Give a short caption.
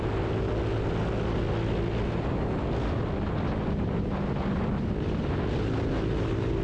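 Honda Click 150 scooter's single-cylinder engine running steadily under throttle as the bike picks up from about 60 to 100 km/h, with wind rushing over the microphone.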